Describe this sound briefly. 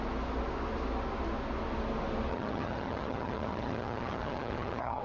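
A pet blow dryer runs with a steady rush and hum, while a dog whimpers and yips in three short bursts over it.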